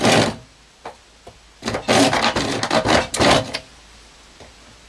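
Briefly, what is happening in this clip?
Hand wood saw cutting through square white plastic downpipe.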